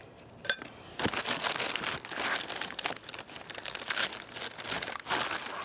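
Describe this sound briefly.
A few light clicks of a metal spoon against a ceramic bowl.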